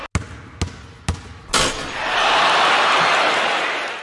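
A basketball bouncing three times, about half a second apart, on a hard floor, followed by a swelling rush of noise that holds loud to the end.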